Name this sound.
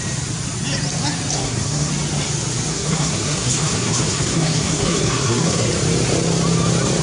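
vehicle engine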